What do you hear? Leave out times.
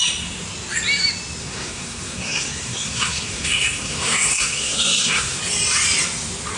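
Piglets squealing in short, high-pitched cries, many of them at irregular intervals, as they jostle for the teats of a nursing sow.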